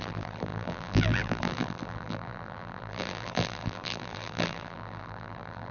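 Wooden board being smashed down and breaking: a few sharp cracking hits, the last two the loudest.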